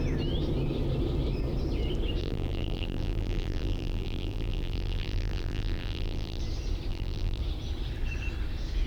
03:30 Berlin, Wuhletal - Wuhleteich, wetland
Deutschland, 17 June 2021, 03:30